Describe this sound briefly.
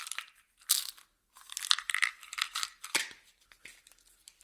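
Small objects rattling and tumbling inside a plastic bottle, in irregular bursts of clatter and sharp clicks with short gaps between.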